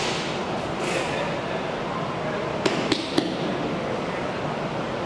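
Body thrown onto a floor mat, landing with a thud at the start, then three quick sharp knocks about three seconds in, over a steady hiss.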